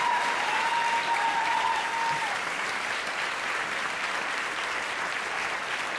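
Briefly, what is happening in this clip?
Audience applauding.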